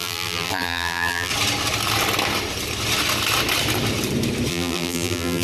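Dry instant noodles being crushed by hand in a ceramic bowl: irregular crackling and crunching of the brittle noodles, with one louder, briefly ringing knock against the bowl about half a second in.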